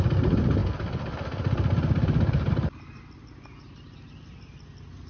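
Motorcycle engine running with road and wind noise while riding, cutting off abruptly about two and a half seconds in. Then a quiet low hum with a faint high ticking, several ticks a second.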